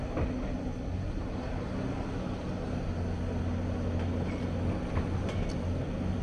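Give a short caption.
Hyundai crawler excavator's diesel engine running steadily under load as it digs and swings to load a dump truck, with a few faint knocks of rubble.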